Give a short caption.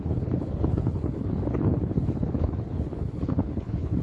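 Wind buffeting the microphone.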